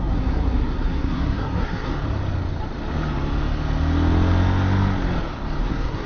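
Motorcycle engine accelerating under the rider, its pitch rising for a couple of seconds, dropping sharply about five seconds in at a gear change, then running steadily. Wind and road noise run underneath.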